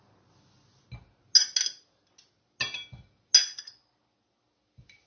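Metal spoon clinking against a glass jar and ceramic plate as canned cherries are spooned out: a soft knock about a second in, then three sharp ringing clinks about a second apart.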